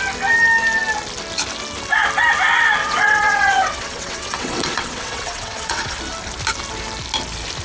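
A rooster crowing in the first few seconds, its calls falling in pitch at the end. Then a metal ladle clinks against the metal wok about five times as it stirs the simmering chicken curry.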